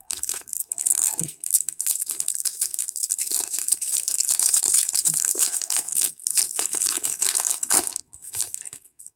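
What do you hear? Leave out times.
Foil wrapper of a 2021 Panini Mosaic football card pack being torn and peeled apart by hand, the wrapper coming apart unevenly. It crinkles and crackles in a quick, dense run of ticks.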